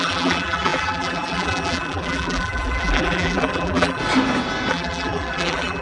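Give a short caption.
Freight train of covered hoppers and boxcars rolling past close by, wheels clicking over the rail joints with a steady rumble. A set of steady high tones rides over the wheel noise for about the first two-thirds.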